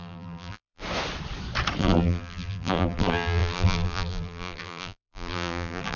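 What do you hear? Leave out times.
Clunks, knocks and clicks of hands and tools working on a car's engine, in short clips joined by sudden cuts, ending in a quick run of small clicks.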